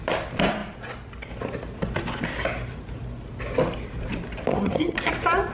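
Hands opening a cardboard Playmobil advent calendar and handling the pieces inside: two sharp clicks near the start, then scattered cardboard and plastic rustling and tapping, with a brief vocal sound about four and a half seconds in.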